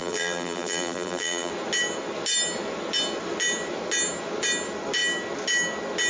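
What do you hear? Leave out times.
Blacksmith's hammer forging a red-hot bar into a leaf on an anvil: a long run of quick, evenly paced strikes, each with a short bright ring from the anvil. Under the strikes runs a steady rushing noise.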